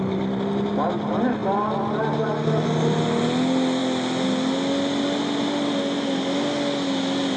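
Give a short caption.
Super Pro pulling tractor engine revving at the line.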